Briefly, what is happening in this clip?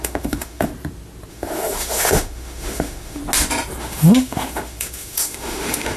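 Scattered light clicks and taps as the parts and packaging of a wooden 3D puzzle kit are handled.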